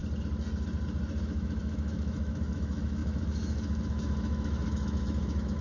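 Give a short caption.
Pan Am Railways diesel locomotives hauling a freight train, their engines running with a deep drone that grows louder as they approach.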